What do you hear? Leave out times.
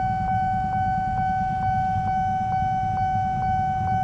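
Railroad crossing warning bell ringing steadily while the gates are closed for an approaching train.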